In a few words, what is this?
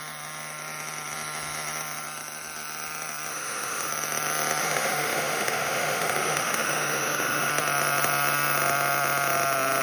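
nitro engine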